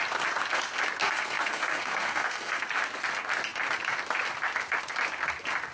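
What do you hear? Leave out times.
Audience applauding.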